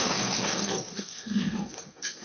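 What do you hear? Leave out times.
A leg strike thudding into a heavy bag.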